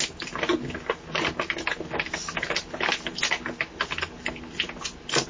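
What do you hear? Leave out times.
Stiff plastic snack pouch crinkling and crackling as it is handled and its resealable top is pressed closed: a rapid, irregular run of small clicks with no break.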